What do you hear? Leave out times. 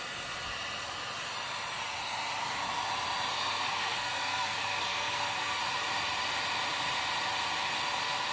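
A 1500-watt Chicago Electric heat gun blowing hot air in a steady rush, held close to an aluminum Ruger 10/22 receiver to heat it so it expands more than the steel barrel and lets the barrel lift out.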